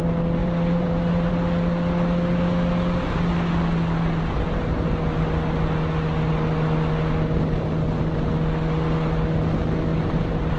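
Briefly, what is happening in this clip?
Sport bike engine running steadily at cruising speed.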